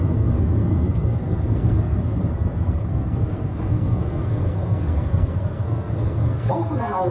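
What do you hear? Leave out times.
Siemens Avenio low-floor tram heard from inside the passenger saloon.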